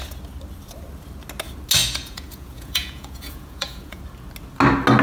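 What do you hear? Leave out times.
Small parts of a scale-model Ford F-150 pickup being handled and fitted together by hand: scattered light plastic clicks, taps and rubbing.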